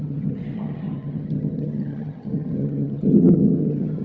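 Loud, muffled low rumbling from a handheld microphone being handled, loudest near the end.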